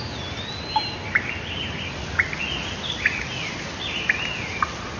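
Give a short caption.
Steady hiss of falling rain with a bird calling over it in short, twittering phrases a few times.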